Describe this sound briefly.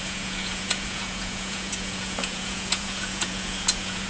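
A person eating by hand from a steel bowl of watered rice: many irregular sharp clicks and wet smacks of chewing and of fingers in the bowl, over a steady low hum.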